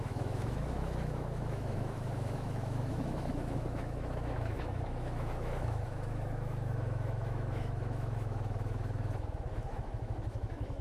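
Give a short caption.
Motorcycle engine running steadily while riding a rough gravel track.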